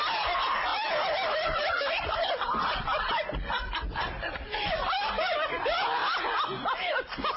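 Several people laughing hard together in short, high peals of laughter.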